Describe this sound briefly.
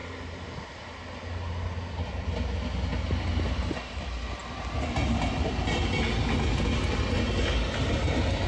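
Yellow self-propelled rail maintenance vehicle passing slowly. Its engine gives a low rumble that builds as it draws near, and its wheels click over the rail joints as it goes by.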